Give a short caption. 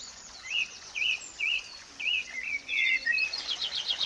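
Small birds chirping and singing, many short rising and falling calls one after another.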